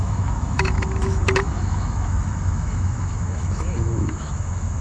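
Steady high chirring of insects in the grass, with a couple of sharp clicks about a second in.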